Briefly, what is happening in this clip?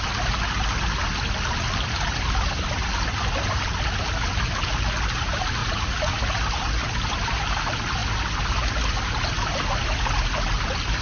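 Fountain water splashing steadily, a low dome-shaped jet welling up and falling back onto the metal grate over its basin, with a steady low rumble underneath.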